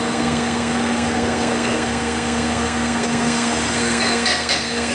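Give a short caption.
Pillar drill press running with a steady hum while its bit drills holes through the hub of a cast-iron car brake disc, with scattered sharp metallic clicks from chips and handling.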